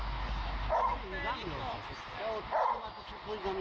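A dog barking twice, about a second in and again near three seconds, with high whining between, as it lunges on its leash at a helper during protection bite-work training.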